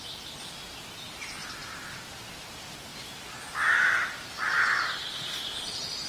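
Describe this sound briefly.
Several birds singing and calling: high chirps and trills throughout, and short lower calls, often in pairs.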